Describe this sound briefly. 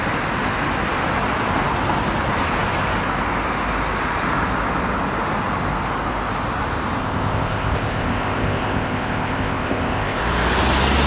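Steady hum of road traffic.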